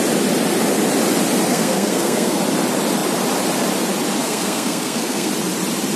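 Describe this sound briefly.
Ocean surf breaking close to shore: a steady rush of whitewater that swells and eases slowly.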